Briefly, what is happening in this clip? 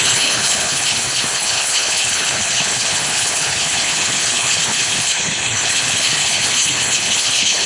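Angle grinder grinding the steel arm of a truck differential spider shaft held in a lathe chuck.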